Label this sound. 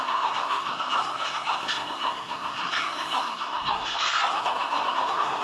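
model train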